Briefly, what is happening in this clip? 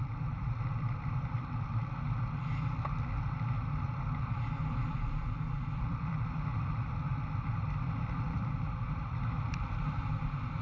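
Wind buffeting the microphone of a handlebar-mounted action camera on a road bike at descending speed, a loud steady low rush with a few faint ticks.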